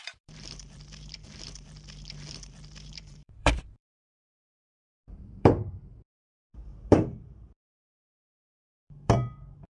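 Plastic toy bugs being stirred through cooked rice in a plastic bowl: a scratchy, clicking rustle for about three seconds. Four separate sharp knocks follow, the last with a short metallic ring, like a steel cooking pot being set down.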